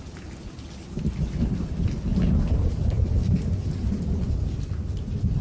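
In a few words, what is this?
thunderstorm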